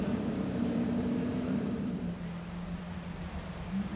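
Lamborghini Aventador's V12 running at low speed in a tunnel: a steady low engine note that drops a little about halfway through and rises slightly near the end.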